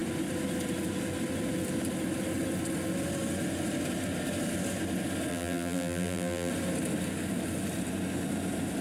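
Kubota DC70 combine harvester running steadily at working load as it cuts and threshes lodged rice.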